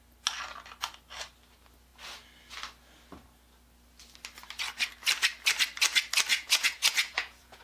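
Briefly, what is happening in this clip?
Newly sharpened hedge shears, their pivot just oiled, being worked open and shut.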